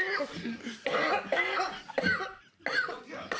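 A man laughing and coughing in several fits, hard enough to clear his throat.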